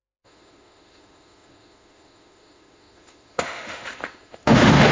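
An explosive charge going off: a sudden, very loud blast about three-quarters of the way in that dies away over a second or so, a smaller sharp crack just before it. A steady high insect buzz runs underneath beforehand.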